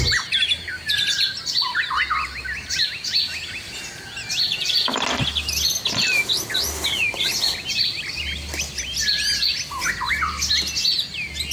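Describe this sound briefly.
A dense chorus of small birds chirping and twittering.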